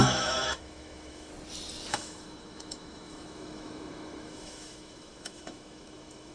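Playback of a recorded drum-kit loop through studio monitors, with heavy kick and tom hits ringing, stops about half a second in. After it, a computer mouse clicks a few times over a faint steady low hum.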